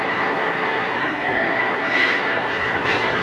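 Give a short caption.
UPS inverter, just switched back on after a battery change, running: a steady, even mechanical noise with a constant high-pitched whine.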